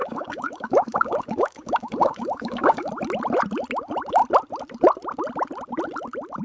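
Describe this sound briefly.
Water bubbling.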